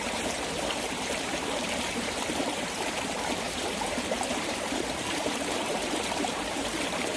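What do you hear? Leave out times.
Rain-swollen mountain stream flowing steadily over rocks.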